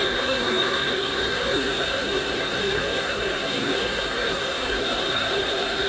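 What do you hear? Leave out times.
Electric stand mixer running steadily, its whisk beating warmed egg whites and sugar for glaze icing. The motor makes an even hum with a few held tones.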